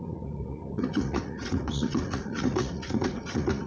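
Fast, uneven clicking and scraping of a spoon against a small bowl as slime is stirred, starting about a second in.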